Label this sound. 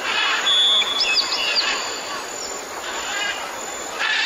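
birds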